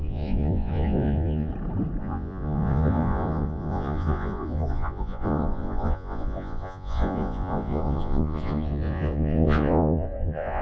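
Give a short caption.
Muffled underwater noise picked up by a submerged action camera while a breath-hold diver swims through a spring's underwater passage: a dull, steady rumble of moving water and bubbles, with a few sharp knocks.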